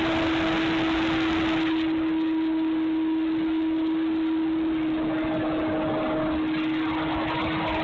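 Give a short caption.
Onboard sound of an E-flite Pitts S-1S 850mm electric RC biplane's brushless motor and propeller, running on a 4S battery.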